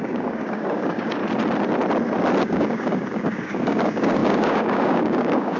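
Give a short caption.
Wind buffeting a phone microphone on a moving motorcycle: a loud, steady rushing noise with no clear engine note.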